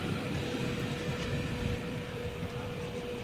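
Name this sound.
train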